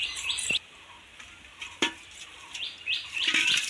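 Birds chirping in the background. A single sharp knock comes about two seconds in, and near the end there is a short metallic clatter as a steel plate lid is handled on a steel pot.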